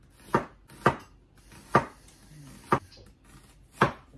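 Kitchen knife chopping a red onion on a plastic cutting board: five sharp knocks of the blade striking the board, roughly one a second and a little uneven.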